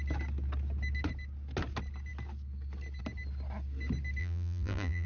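A 2009 Nissan Armada's warning chime beeping in short, rapidly pulsing bursts about once a second, over a steady low hum. A few sharp clicks of wiring and trim being handled under the dash, the loudest about one and one and a half seconds in.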